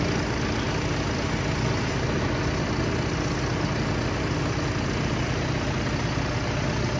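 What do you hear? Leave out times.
John Deere 6125 tractor's diesel engine idling steadily, with no revving.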